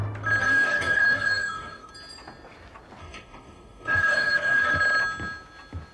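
Rotary desk telephone ringing: two rings of about a second and a half each, about four seconds apart.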